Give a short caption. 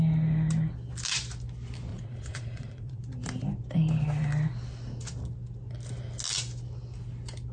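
Paper planner pages and a clear plastic sheet being handled on a desk.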